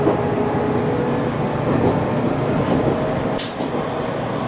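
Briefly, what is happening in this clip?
JR Kyushu 813 series electric train's inverter and traction motors whining as it accelerates away from a station.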